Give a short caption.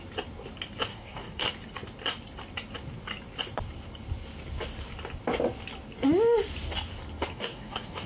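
Eating sounds at the table: chewing and biting, with scattered sharp clicks of chopsticks and dishes.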